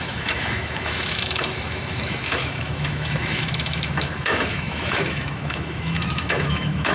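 Moored wooden sailing ships creaking and knocking irregularly as they shift against their mooring lines and fenders, a few sharp creaks spaced a second or so apart, the loudest about halfway through, over a steady low hum.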